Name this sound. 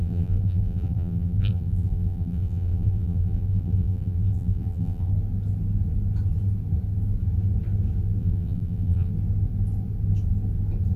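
dishes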